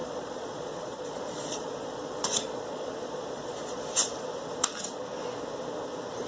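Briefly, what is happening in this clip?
Pokémon trading cards being flipped through by hand, each card slid off the front of the stack and onto the back with a short, sharp snap.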